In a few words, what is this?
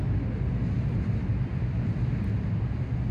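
rumble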